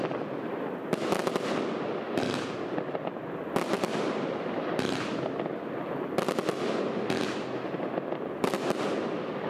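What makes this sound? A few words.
firework cake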